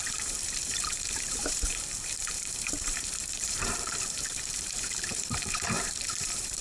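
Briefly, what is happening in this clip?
Underwater ambience heard by a submerged camera: a steady hiss of moving water with scattered sharp clicks and crackles, a few of them louder.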